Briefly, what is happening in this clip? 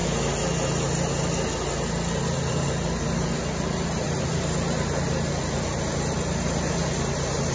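Cook's Saw MP-32 thin-kerf bandsaw mill running steadily under load, its engine and band blade sawing lengthwise through a large log.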